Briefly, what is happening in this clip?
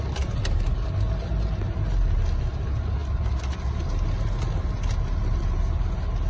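Car interior noise while driving slowly over a muddy, broken gravel road surface: a steady low rumble of engine and tyres.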